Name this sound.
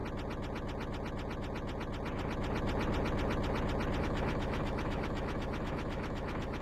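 machinery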